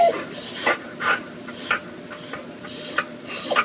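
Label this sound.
dog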